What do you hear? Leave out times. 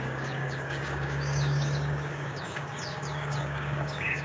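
Many caged songbirds chirping at once, a rapid run of short, high, falling chirps.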